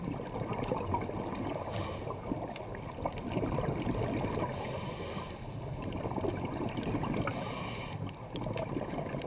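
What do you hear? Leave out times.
Scuba breathing heard underwater through a GoPro Hero3+ housing: a muffled low bubbling rumble.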